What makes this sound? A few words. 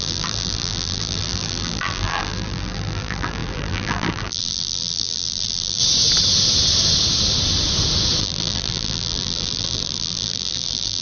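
cicada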